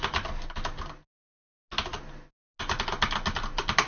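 Computer keyboard being typed on in three quick runs of keystrokes with short pauses between them, as a command line is entered.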